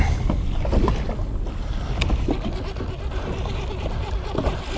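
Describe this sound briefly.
Wind rumbling on the microphone over water slapping and splashing against a kayak's hull as it moves through choppy sea.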